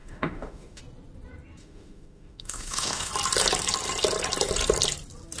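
Water poured into a metal pressure cooker onto washed split green moong dal, splashing steadily. The pour starts about two and a half seconds in, breaks off briefly near the end, then runs again.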